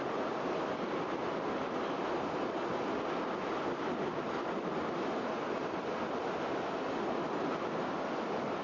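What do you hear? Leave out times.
Moscow Metro 81-717.5/714.5 subway car running between stations, heard from inside the car: a loud, steady rumble of the wheels on the rails and the running gear through the tunnel.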